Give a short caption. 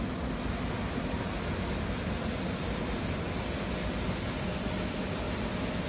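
Steady, loud engine drone and machinery noise of a combine harvester cutting wheat close by.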